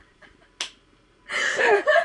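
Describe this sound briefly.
People laughing in three stretches of choppy, pitched bursts, with a short sharp click just before the laughter starts.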